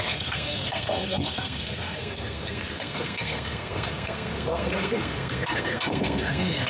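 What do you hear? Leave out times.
Veg kebab patties sizzling in oil on a large flat tawa griddle.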